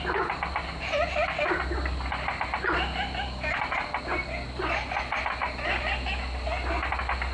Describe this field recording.
In the park, Frog sound, Ecological pool, Zoom H2n MS+XY